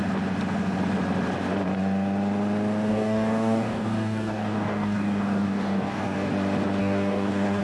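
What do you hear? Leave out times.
An engine running steadily, its pitch rising and falling gently a few times.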